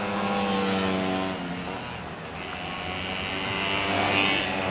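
Vintage largeframe Vespa scooters' two-stroke single-cylinder engines racing past at full throttle. One holds a steady note for about a second and a half and fades, and a second grows louder about three seconds in.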